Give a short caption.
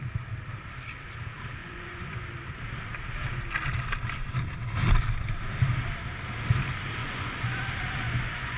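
Skis sliding over packed snow with wind rushing over the microphone, the hiss growing steadily louder as speed builds.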